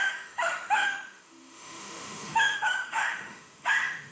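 A pet's short, high-pitched yapping calls in quick runs: three close together, a pause of about a second, three more, then a single call near the end.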